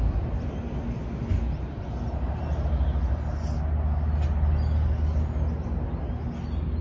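Outdoor ambience: a steady low rumble with a few soft clicks and faint bird chirps.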